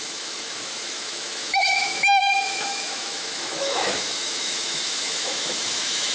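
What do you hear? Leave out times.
Steam locomotive blowing off steam, a steady hiss that swells louder.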